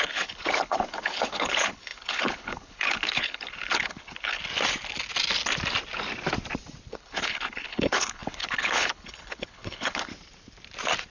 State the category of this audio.
Soundscapes > Other